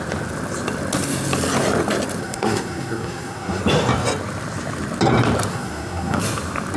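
Kitchen knife scraping across a plastic cutting board as cubed taro is pushed off into a stainless steel pot, with light clicks and clatter of the pieces and board against the pot, and one sharper knock a little past four and a half seconds in.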